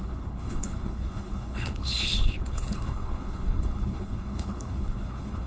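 Computer mouse buttons clicking, mostly in quick press-and-release pairs, every second or so. A short breathy hiss about two seconds in is the loudest sound.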